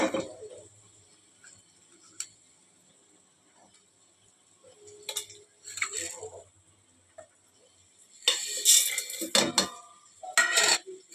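Stainless-steel kitchenware clattering and knocking: a steel mixer-grinder jar and steel plates handled on a stone counter as whole spices go into the jar. Single knocks at first, with the loudest, busiest clattering near the end.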